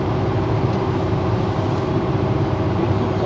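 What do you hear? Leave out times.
A steady mechanical hum with several steady tones, unchanging throughout, with a few faint clicks.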